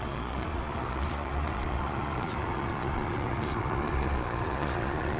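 Motor of a homemade remote-control model tractor running steadily as it drives over sand pulling a loaded trailer, with faint ticks about once a second.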